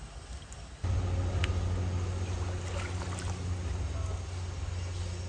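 An engine's low steady hum cuts in suddenly about half a second in and holds, easing off slightly toward the end.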